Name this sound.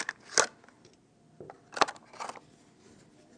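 plastic packaging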